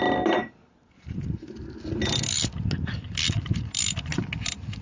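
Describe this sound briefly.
Socket ratchet wrench clicking in short bursts of strokes while a tight spark plug is worked loose on a 2007 Mercury 115 hp outboard.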